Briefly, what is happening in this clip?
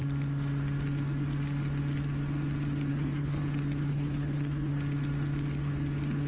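Single Sunnysky 2216 1400kv brushless motor and propeller of an RC model Harrier running at high throttle, heard from onboard as a steady droning whine.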